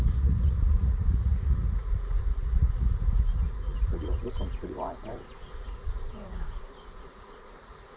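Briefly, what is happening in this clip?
Honeybees buzzing around an open hive while its frames are lifted out.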